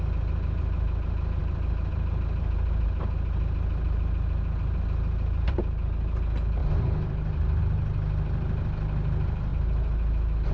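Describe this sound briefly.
Towboat's engine idling steadily.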